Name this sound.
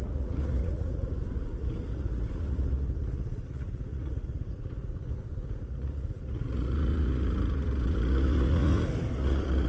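motorcycle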